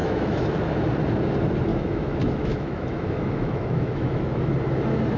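A car being driven: steady road and engine noise with a low hum, cutting in suddenly just after the start.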